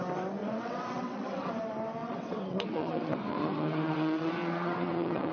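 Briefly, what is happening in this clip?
Fiat Seicento race car's small four-cylinder engine revving hard and constantly rising and falling in pitch, as it is driven through a tight course with repeated acceleration and braking.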